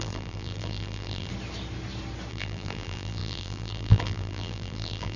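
Hands working a Bosch dishwasher's plastic upper spray arm beneath the wire rack: a few faint clicks and one sharp knock about three and a half seconds in, over a low steady hum.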